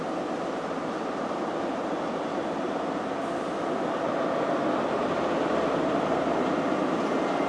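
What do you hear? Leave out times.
High Speed Train (InterCity 125) moving slowly out, its Mark 3 coaches rumbling along the track.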